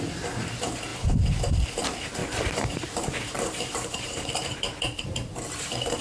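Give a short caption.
Wire hand whisk beating butter and sugar in a glass bowl, creaming them: the wires scrape and tick against the glass in quick, irregular strokes.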